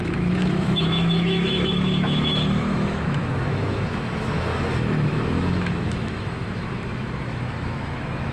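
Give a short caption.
Street traffic: motor vehicles running and passing.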